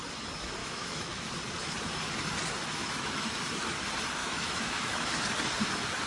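Steady, even rushing noise of the open air, growing slightly louder, with one soft tap about five and a half seconds in.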